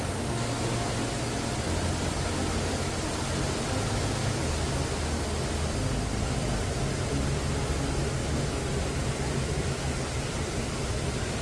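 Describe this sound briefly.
A small waterfall pouring over low rock ledges into a pool, a steady rushing of water, with water splashing down onto a bather sitting under the fall.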